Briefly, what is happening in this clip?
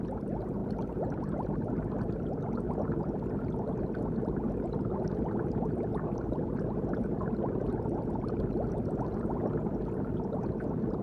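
Steady, muffled water noise of an aquarium with a faint fizz of bubbles, unchanging throughout.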